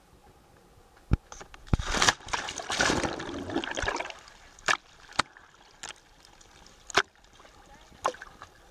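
Water splashing and sloshing right against a waterproof camera held at the surface for about two seconds, then a handful of sharp, separate slaps of small waves against the camera.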